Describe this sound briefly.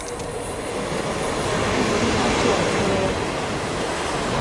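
Taiwan Railways Fu-Hsing express train pulling into an underground station platform. The rumble of the locomotive and coaches grows steadily louder as the train arrives and runs past.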